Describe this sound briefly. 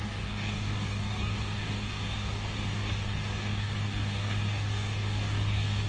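Twin Garrett TPE331 turboprop engines and propellers of a CASA NC-212-200 Aviocar droning steadily in cruise, heard inside the cockpit.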